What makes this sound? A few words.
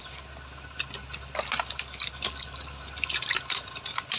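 chewing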